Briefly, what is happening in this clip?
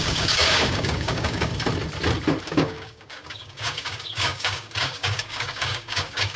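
A sandwich toaster tossed around inside the drum of an LG front-loading washing machine spinning at full speed.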